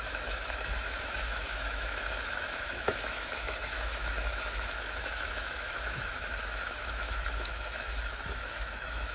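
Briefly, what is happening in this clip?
Diced onion and raw rabbit pieces sizzling in oil in a frying pan.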